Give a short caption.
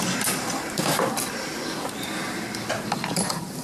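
Small sharp metal clicks and taps, irregular and in two short clusters, as pliers and small parts are handled while a brake master cylinder is being reassembled by hand.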